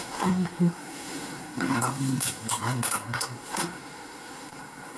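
Steel spanners clicking and clinking on a brass compression nut as it is tightened onto copper pipe, making the olive bite. The clicks are scattered and irregular. A low, wavering hum comes and goes in between them.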